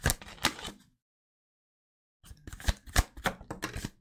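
A deck of Romance Angels oracle cards being shuffled and handled in the hands: a quick run of sharp card clicks and snaps for about a second, a silent gap, then another run in the second half as a card is drawn.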